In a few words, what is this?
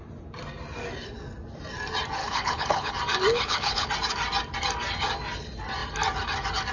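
whisk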